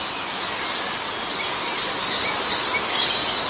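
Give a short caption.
Birds chirping in short, scattered calls over a steady outdoor hiss.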